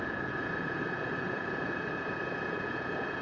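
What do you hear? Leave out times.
Steady drone of a helicopter, with an even rumble and a constant high-pitched whine.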